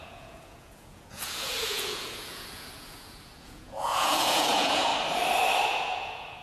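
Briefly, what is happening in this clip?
Karate practitioners doing forceful Goju-ryu kata breathing.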